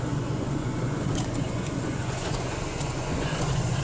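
Car engine running, heard from inside the cabin, as the car pulls away, with a steady low hum that grows louder near the end.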